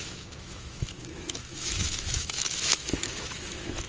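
Leafy undergrowth rustling and crackling as hands push the plants aside, with scattered small snaps.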